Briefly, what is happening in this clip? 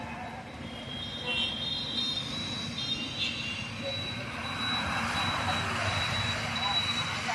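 Outdoor background noise of road traffic: a steady low rumble.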